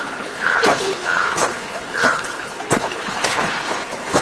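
Footsteps crunching on a gravel beach at a walking pace, about one step every two-thirds of a second.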